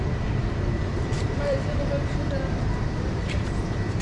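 Supermarket background noise: a steady low rumble with a faint steady high tone, a few soft clicks and faint voices in the middle.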